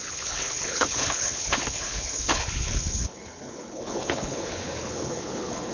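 Porcupines' quills rattling and clattering as they bristle and ram a stuffed toy, a steady hissing rustle with a few sharp clicks. It drops suddenly about three seconds in, then partly returns.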